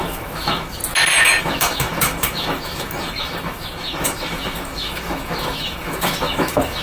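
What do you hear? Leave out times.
Hands squeezing and mashing a soft, wet butter, oil and yogurt dough in a bowl.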